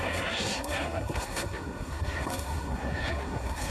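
Low steady rumble of wind and handling on a handheld phone's microphone while walking, with a few faint footsteps.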